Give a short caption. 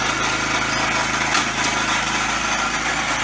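Small petrol engine of a walk-behind lawn corer running steadily as it works across the turf pulling plugs.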